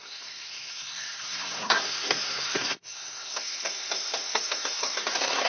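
Cordless drill driving a screw into a pine board. The motor rises in pitch as it spins up, runs with rapid clicking, stops briefly about two and a half seconds in, then runs again.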